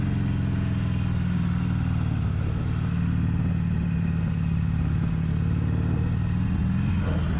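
Cruiser motorcycle's engine running steadily as it rides along, with its note rising near the end.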